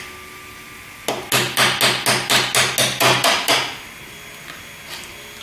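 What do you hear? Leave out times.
Small adjustable wrench tapping the edge of a large 3D print on a printer's build plate to knock it loose.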